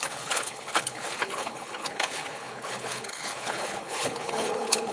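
Scattered faint clicks and rubbing over a low steady hum in a light aircraft's cockpit.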